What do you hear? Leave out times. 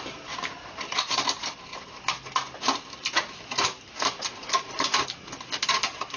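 Scissors snipping through the rim of a thin plastic cup, a rapid, irregular series of sharp clicks.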